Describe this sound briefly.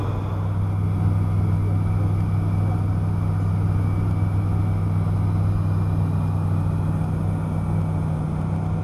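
Bristell ultralight's piston engine and propeller droning steadily over wind noise, heard from inside the cockpit.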